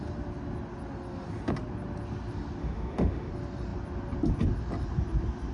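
Power soft top of a BMW M240i convertible closing: a steady motor hum with a faint whine, broken by a few sharp clunks from the top's mechanism, the loudest two in quick succession about four seconds in.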